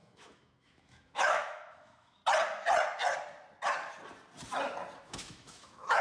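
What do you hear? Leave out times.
American Staffordshire Terrier puppy giving short, sharp play barks, about nine in all, some in quick twos and threes.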